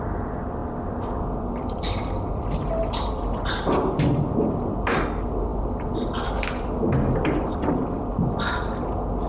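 Room tone in a meeting room: a steady low hum with a few faint knocks and clicks scattered through the second half.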